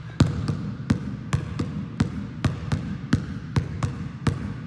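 Basketball dribbled hard on a gym floor, about three bounces a second in an uneven rhythm of an onside dribble followed by two crossovers, each bounce echoing in the hall.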